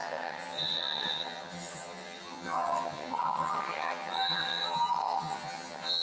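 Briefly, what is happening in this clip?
Wrestling shoes squeaking on the mat as two wrestlers hand-fight and shuffle on their feet, three short high squeaks among them, with voices calling out in a large echoing hall.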